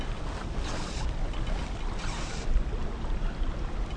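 Creek water and wind rumbling on the microphone, with two short hisses about a second and two and a half seconds in.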